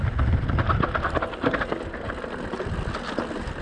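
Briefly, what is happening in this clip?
Mountain bike rolling over a rough dirt trail: tyres crunching over stones and ruts, with frequent knocks and rattles from the bike, and wind buffeting the microphone.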